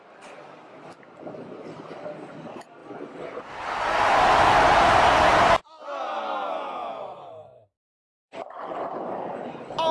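Bowling alley background noise with a few faint clicks. A loud rush of noise then builds over a couple of seconds and cuts off suddenly, followed by a slowed-down voice sliding down in pitch over a slow-motion replay of the ball hitting the head pin.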